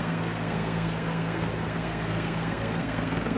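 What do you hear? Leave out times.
Helicopter running with its rotor turning: a steady engine drone with the fast, even beat of the rotor blades.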